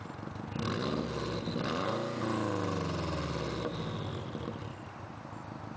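2004 Subaru WRX's turbocharged flat-four engine, breathing through an HKS turbo-back exhaust and Injen cold air intake, idling and then revved once about a second in. The revs fall back over a couple of seconds to a steady idle.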